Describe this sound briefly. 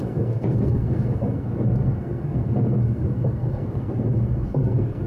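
Inside the cabin of an E353-series electric limited express train running at speed: a loud rumble with rattling and clattering from the wheels on the track.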